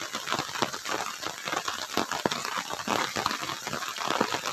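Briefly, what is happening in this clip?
Footsteps on a wet, muddy dirt track and the rustling of weeds brushing against the legs as someone walks, a continuous irregular crunching and swishing.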